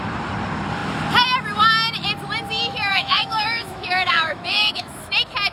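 Indistinct chatter of voices over a steady low rumble like road traffic.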